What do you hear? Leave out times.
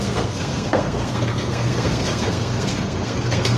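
Chamberlain WD832KEVG garage door opener running, its motor humming steadily as the carriage drives the door along the rail, with a few faint clicks.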